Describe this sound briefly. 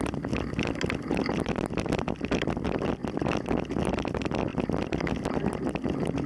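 Wind buffeting the microphone over a constant clatter of small knocks and rattles, the sound of a camera riding along on a mountain bike over rough trail.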